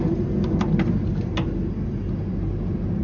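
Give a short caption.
A steady low machine hum, with several short sharp clicks and knocks scattered through it.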